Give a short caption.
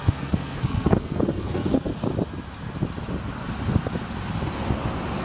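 Freightliner FL60 bucket truck's engine running steadily while it drives the hydraulics that lower the Altec AO300-P boom to its stowed position, with a faint steady high whine over it.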